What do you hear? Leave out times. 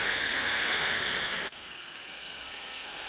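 Tokaido Shinkansen bullet trains passing at high speed: a loud rushing noise with a high steady whine on top.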